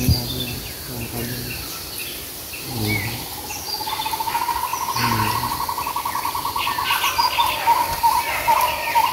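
Birds calling around the water: a faint, pulsing trill at one steady pitch starts about three and a half seconds in and breaks into slower separate notes toward the end, with scattered higher chirps. Two knocks come right at the start.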